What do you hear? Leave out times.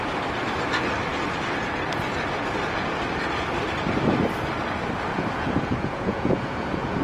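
GWR Class 800-series Intercity Express Train moving slowly through the station: a steady rumble with wheels clattering over rail joints and points, and a few louder knocks.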